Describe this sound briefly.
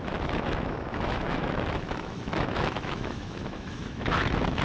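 Wind buffeting the microphone of a camera on a moving snowmobile, with the snowmobile running underneath as it rides a snowy trail.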